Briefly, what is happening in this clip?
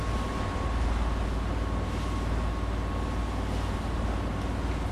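A Volkswagen 140 hp marine diesel in a Jeanneau 57 sailing yacht running steadily under way at cruising revs, about 1,800 RPM.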